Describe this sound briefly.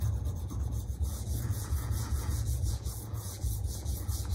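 Steel Santoku knife blade scrubbed back and forth on a dry 100-micron diamond resin sharpening stone, a faint abrasive rasping in quick repeated strokes. The stroking thins the blade and grinds out a stain.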